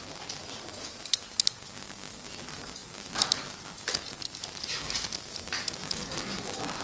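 Computer mouse and keyboard clicks, a few as quick double clicks, over a steady background hiss.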